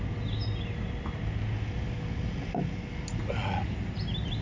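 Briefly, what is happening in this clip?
Park ambience: a steady low rumble of distant traffic with birds chirping now and then.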